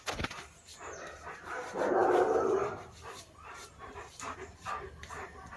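A dog makes a rough vocal sound lasting about a second, about one and a half seconds in, with fainter dog sounds around it.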